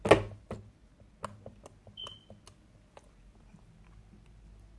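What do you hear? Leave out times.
Slime being pulled and scooped by hand out of a clear plastic palette's compartments.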